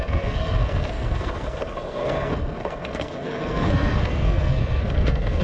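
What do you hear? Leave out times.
Talaria Sting electric dirt bike riding along a dirt trail: a motor and drivetrain whine that wavers with speed over heavy wind buffeting and tyre rumble.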